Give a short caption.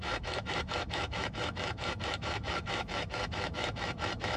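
P-SB11 spirit box sweeping through radio stations.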